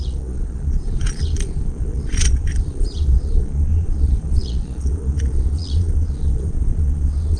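A small bird chirping again and again, short calls about every half second to a second, over a steady low outdoor rumble. A few light, sharp clicks come about two seconds in.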